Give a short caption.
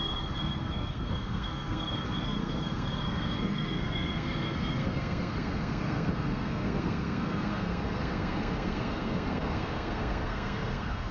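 Riding a small commuter motorcycle through city traffic: steady wind rush on the camera microphone over the engine and tyre noise.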